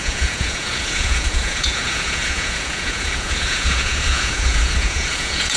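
Skis sliding over snow with a steady hiss while being towed uphill on a T-bar lift, with an uneven low rumble underneath. Two sharp clicks sound, one about two seconds in and a louder one near the end.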